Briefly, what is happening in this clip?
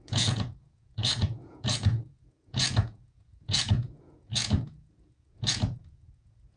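Ratcheting screwdriver driving the screw of a QD sling cup into a polymer rifle stock.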